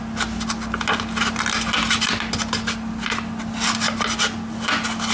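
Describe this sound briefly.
Small hand tools clicking, tapping and scraping on a Samsung Galaxy Note 4's casing and internal parts as it is taken apart, in irregular sharp clicks with quieter gaps between them, over a steady low hum.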